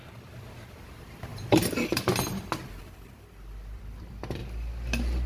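A quick cluster of sharp metallic clinks and knocks about two seconds in, from metal parts and tools being handled on a metal workbench, with one or two lighter clicks later. A low steady rumble comes in about halfway through.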